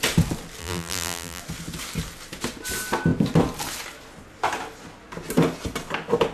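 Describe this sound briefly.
Trading-card hobby box being handled and unpacked on a table: cardboard box and metal tin knocked, slid and set down, a string of taps, rustles and scrapes.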